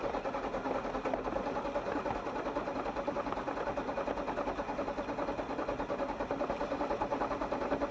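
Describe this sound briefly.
Narrow-gauge (12¼-inch) steam locomotive built by the Exmoor Steam Railway, heard from the footplate as it runs steadily and works hard with four coaches on a 1 in 60 gradient. A steady tone runs through the running noise.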